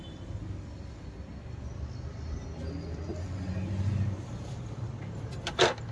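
Steady low rumble of a vehicle running nearby, swelling about three and a half seconds in, with a single sharp knock near the end.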